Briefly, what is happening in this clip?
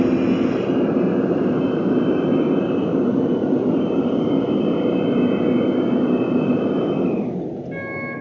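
Container-handling machine running under load as it lifts a steel shipping container off a stack.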